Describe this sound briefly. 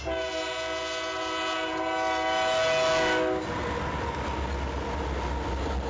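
Union Pacific freight train's diesel locomotive horn sounding several blasts.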